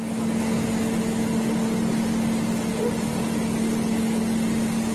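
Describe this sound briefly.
A steady mechanical hum.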